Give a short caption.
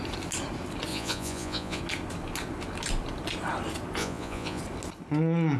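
Close-miked chewing of tender chicken, with frequent wet mouth clicks and smacks.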